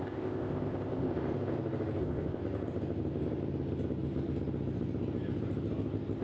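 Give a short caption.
Kawasaki Ninja 250R parallel-twin four-stroke engine running through an aftermarket DG muffler, freshly started.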